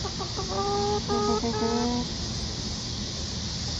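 A chicken calls in a quick run of about eight short notes over the first two seconds. The notes hold a level pitch and grow a little longer toward the end.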